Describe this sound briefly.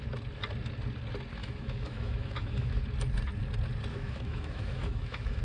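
Ride noise from a camera mounted on a road bicycle climbing a paved road: a steady low rumble with scattered clicks and rattles.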